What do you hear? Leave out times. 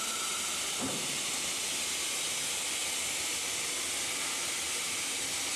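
Double-head cutting saw running: a steady, loud hiss that holds level throughout.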